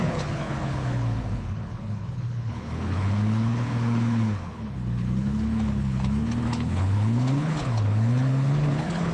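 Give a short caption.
4WD engines revving hard up and down, over and over, as they climb a steep loose dirt slope one after the other, with tyres spinning and scrabbling in the dirt.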